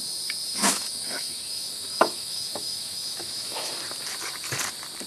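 A ferro rod scraped down into a bundle of resinous fatwood shavings, a short rasp about half a second in that lights the tinder, then a few faint clicks and ticks as it catches and burns. Steady insect chirring runs underneath.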